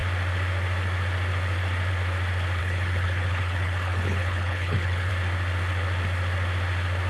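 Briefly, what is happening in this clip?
Steady low hum over a constant hiss, unchanging throughout.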